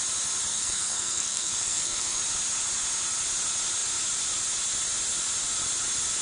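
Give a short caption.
Sawmill band saw running and ripping white teak (gmelina) planks lengthwise into boards: a loud, steady machine noise with a high-pitched hiss.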